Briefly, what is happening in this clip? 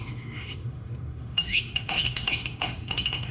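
A metal spoon clinking and scraping against a ceramic mug while scooping out smashed garlic.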